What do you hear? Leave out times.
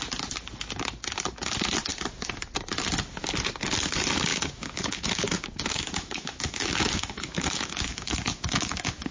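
Clear plastic bags around plastic model-kit runners crinkling and rustling as they are handled.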